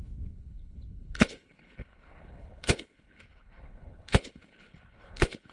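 Czech Sa vz. 26 submachine gun, chambered in 7.62x25mm Tokarev, firing four single shots about a second and a half apart. The trigger is pulled only partway, which on its progressive trigger gives one shot per pull rather than a burst.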